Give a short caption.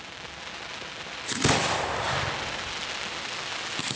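Fireworks being fired at close range.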